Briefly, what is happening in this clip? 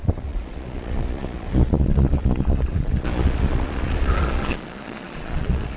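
Wind buffeting the microphone over the rumble of mountain-bike tyres on a gravel dirt road, with many small knocks and rattles as the bike rides over bumps.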